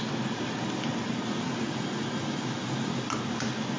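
A steady low mechanical hum runs throughout. Two sharp clicks come right at the start, and two more come about three seconds in as the plastic cap of an olive oil bottle is worked open.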